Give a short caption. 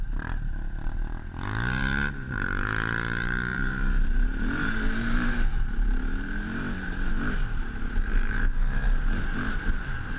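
KTM dirt bike engine being ridden, its pitch repeatedly rising as the throttle is opened and dropping between shifts, over a steady low rumble.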